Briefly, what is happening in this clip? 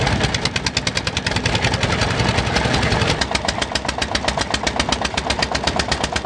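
Small single-cylinder stationary engine running, its exhaust firing in a steady, rapid, even beat.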